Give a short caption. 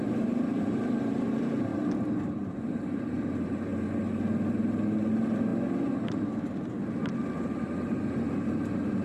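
Volkswagen 2.4 D (AAB) five-cylinder diesel engine running while the vehicle drives.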